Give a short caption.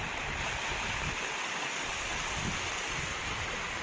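Fast-flowing muddy floodwater rushing and churning in a steady, noisy rush.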